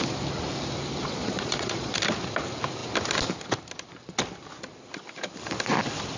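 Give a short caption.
Irregular clicks, taps and scrapes of fingers handling the recording phone, over a steady low hum.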